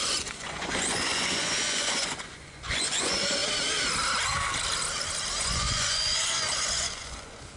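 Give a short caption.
Traxxas E-Maxx brushless RC truck's electric motor and geared drivetrain whining as the throttle is worked, the pitch rising and falling in long bursts.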